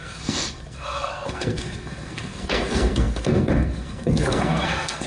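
Knocks and clinks of tire-mounting work on a motorcycle front wheel, with metal tools striking the rim as the bead of a mousse-fitted tire is forced over it. There are a few sharp knocks in the second half.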